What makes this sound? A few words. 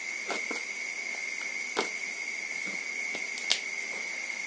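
packing tape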